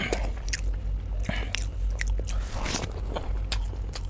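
Close-miked eating sounds: a man chewing a mouthful of chicken, with irregular short wet clicks and smacks, over a steady low hum.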